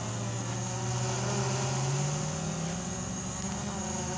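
Quadcopter drone's propellers humming steadily as it hovers, the pitch creeping up slightly a second or two in before settling.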